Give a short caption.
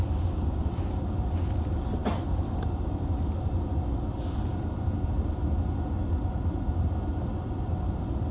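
Toei Asakusa Line 5300 series subway car standing at a station: a steady low hum of its onboard equipment.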